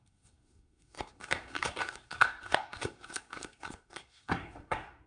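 A tarot deck being shuffled by hand: a quick, irregular run of card flicks and slaps. It starts about half a second in and stops shortly before the end.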